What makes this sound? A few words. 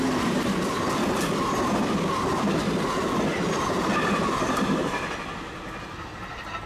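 passenger train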